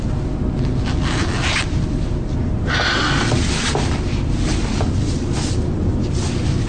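Low steady hum of a quiet elevator car, with a short burst of rustling about three seconds in and a few faint soft rustles and ticks.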